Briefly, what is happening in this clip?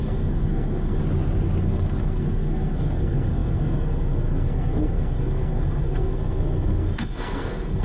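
Semi-truck diesel engine running steadily, heard from inside the cab.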